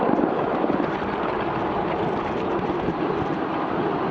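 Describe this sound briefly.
Ride-on backyard miniature train running along its track: a steady rumble of the wheels on the rails, with light clicks throughout.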